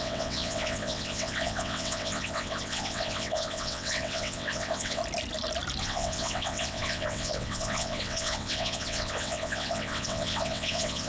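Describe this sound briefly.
Aquarium water trickling and bubbling steadily, with many small bubble pops over a steady hum.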